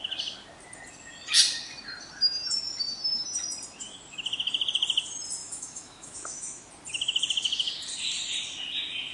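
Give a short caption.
A mix of wild birds calling and singing: chirps, short trills and whistled notes from several birds, coming and going.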